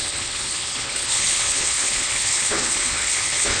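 Yellow summer squash sizzling on a hot ridged grill pan: a steady frying hiss that gets louder about a second in.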